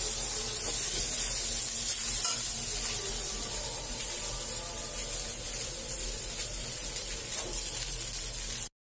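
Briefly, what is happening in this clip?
Fried brown rice with scrambled egg sizzling in an aluminium wok, stirred and scraped with a metal spoon.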